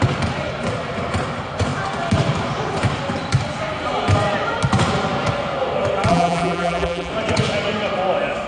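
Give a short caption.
Volleyballs being hit and bouncing on a sports-hall floor: irregular sharp smacks and thuds, some louder than others, over the chatter of players in a large hall.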